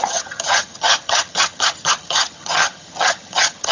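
Palette knife scraping texture paste through a plastic stencil onto a paper journal page: a steady run of short rubbing strokes, about three a second.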